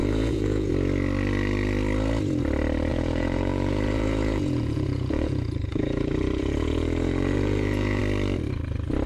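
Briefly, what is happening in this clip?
Honda TRX250EX Sportrax quad's single-cylinder four-stroke engine being ridden hard, its pitch repeatedly rising and falling as the throttle is worked.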